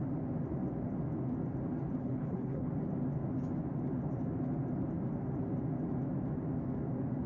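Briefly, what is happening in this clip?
Steady in-cabin drone of a Boeing 737 MAX 9 in flight: the CFM LEAP-1B engines and the rush of air past the fuselage make a loud, even, deep hum with no change.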